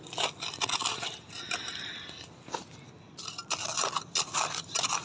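A small hand blade scraping and jabbing into hard-packed earth to dig a small hole: gritty, crunching scrapes, with a quicker run of sharper strokes in the last two seconds.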